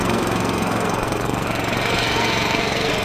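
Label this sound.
lawn mower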